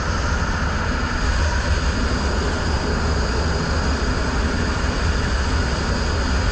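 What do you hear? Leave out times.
Racing riverboat's outboard engine running steadily at speed, heard from aboard the boat: a constant low drone with a thin steady whine over it.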